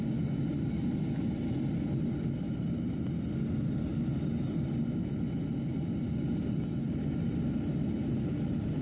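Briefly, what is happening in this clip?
Steady, deep cabin noise of a jet airliner in flight: its engines and the airflow around the fuselage, heard from inside the cabin.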